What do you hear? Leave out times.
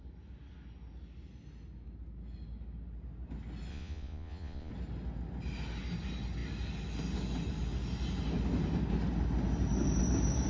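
Norfolk Southern freight train passing close by.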